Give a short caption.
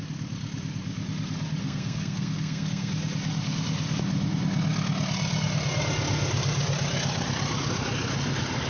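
Long-distance passenger train hauled by a diesel-electric locomotive approaching and passing close by: the locomotive's engine runs steadily and grows louder.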